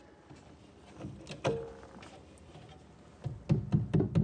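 One-handed bar clamp being fitted and tightened on cabinet face frames: a couple of knocks about one and a half seconds in, then a quick run of clicks and knocks near the end as the clamp is squeezed shut.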